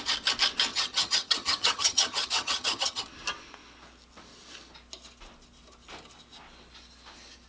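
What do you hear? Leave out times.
Hacksaw cutting through the moulded iron-core choke on a power cord, which is clamped in a vise.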